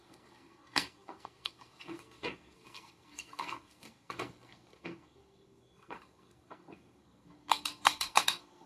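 Unboxing sounds: scattered light clicks and rustles of paper and plastic packaging being handled. Near the end comes a quick run of about six sharp plastic clicks as a small black plastic case is handled.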